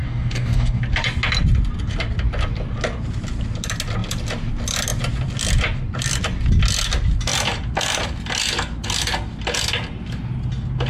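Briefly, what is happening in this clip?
Socket ratchet clicking in quick runs with short pauses, as engine mounting bolts are tightened down on a minibike's motor plate.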